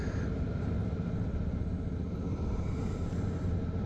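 Suzuki V-Strom 650 V-twin motorcycle running steadily at low road speed, with wind and road noise on the bike-mounted camera.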